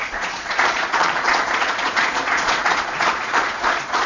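Audience applauding: many hands clapping at a fairly even level.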